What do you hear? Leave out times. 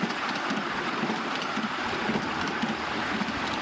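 Miniature railway train running along its track, heard from on board: a steady rumble and clatter of the wheels on the rails.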